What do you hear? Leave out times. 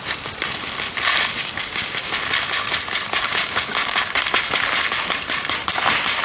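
Dry crackling of a Swedish torch, a split upright log burning under a steel mug, mixed with the crinkle of a paper packet being tipped over the mug. Sharp small snaps run throughout.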